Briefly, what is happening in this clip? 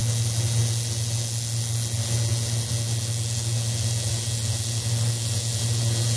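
Arc welding with a MIG welder.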